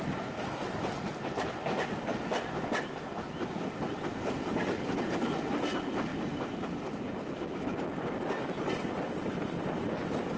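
Passenger carriage of a steam-hauled heritage train running along the line: a steady rumble of wheels on track, with irregular clicks as the wheels pass over the rail joints.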